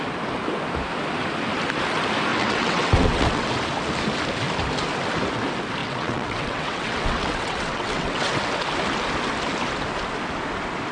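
Rushing river water in a whitewater rapid, a steady wash of water noise, with a couple of low thumps about three and seven seconds in.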